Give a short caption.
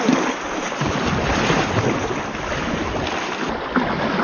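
Fast, swollen river water rushing around a kayak, with paddle strokes splashing.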